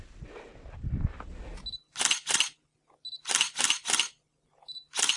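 Camera shutter sounds, each a short high beep followed by a quick double click, repeating about every second and a half from about two seconds in. Before that, wind rumbling on the microphone.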